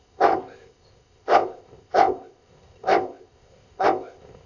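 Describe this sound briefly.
Bullmastiff barking.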